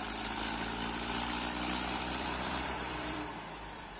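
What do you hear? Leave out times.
Mahindra Arjun 555 DI tractor's diesel engine, together with a JCB 3DX backhoe, revving hard under load as the tractor and its loaded trolley are pushed out of deep mud.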